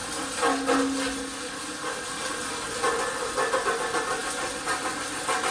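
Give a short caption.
Hose spray-gun jet hissing and drumming against the inside of a hot steel brewing vessel, with an on-and-off low hum and a few sharp cracks as the cold water hits the still-hot tank and raises steam.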